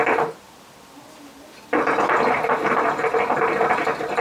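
Hookah water bubbling as smoke is drawn through the hose. One pull ends about half a second in, and a second, longer pull starts about two seconds in.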